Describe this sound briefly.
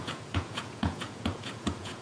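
Versamark ink pad tapped repeatedly onto a rubber stamp mounted on a clear acrylic block.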